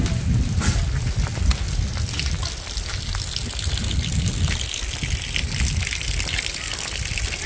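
Rain pattering and rainwater running over muddy ground, over a steady low rumble.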